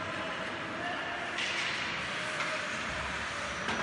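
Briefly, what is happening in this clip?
Ice hockey play on an indoor rink: skates scraping and gliding over the ice under a steady noise.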